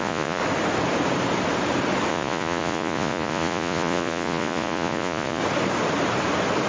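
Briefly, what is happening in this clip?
Waterfall rushing: a steady, even sound of falling water that does not change.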